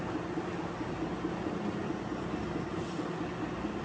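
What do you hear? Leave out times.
Commercial bakery machinery running steadily: a continuous mechanical drone with a fast rattle.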